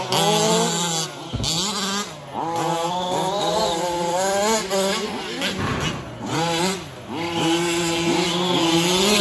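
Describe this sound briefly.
Several 1/5-scale 4WD RC trucks' small two-stroke petrol engines revving up and down as they race, their pitches overlapping.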